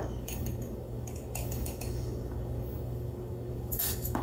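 Light clicks and taps of a metal spoon against a glass canister and glass mixing bowl while scooping out cornmeal, with a sharper click about four seconds in.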